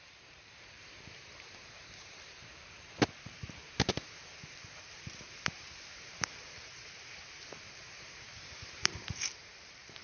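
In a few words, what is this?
handling noise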